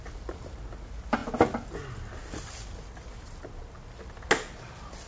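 Handling of engine-bay wiring and connectors: a short clatter of clicks about a second in, then one sharp click near the end, over a low steady hum.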